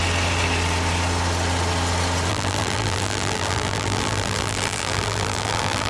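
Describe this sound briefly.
Heavy diesel engines of dump trucks and a crawler bulldozer running.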